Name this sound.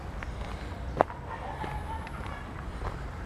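footsteps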